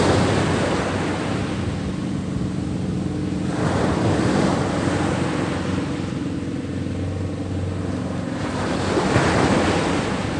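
Sea surf breaking on the shore, the rushing swelling up three times about five seconds apart, with a faint steady low hum underneath.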